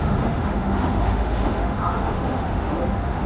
Ptuj, Slovenia - overlooking ptuj
overlooking the town of ptuj from the hilltop castle. ptuj seems to be under construction in every direction - you can hear hammers and bulldozers from all over town.